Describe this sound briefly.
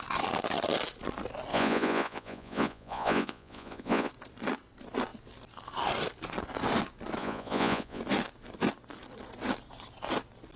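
Freezer frost being bitten and chewed close to a microphone: repeated irregular crunches of soft, snowy ice, with quieter chewing between bites.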